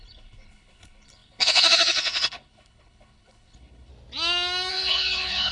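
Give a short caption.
A lamb bleating again and again, about nine separate bleats.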